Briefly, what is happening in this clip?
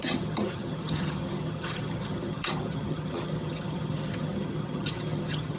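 Metal spoon clinking now and then against a frying pan while stirring wet Chinese cabbage and komatsuna, about ten sharp clinks spread out, with soft wet stirring between them. A steady low hum runs underneath.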